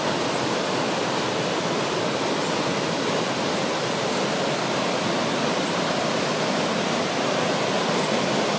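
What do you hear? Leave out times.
Water rushing over a low river weir: a steady, even roar of falling water.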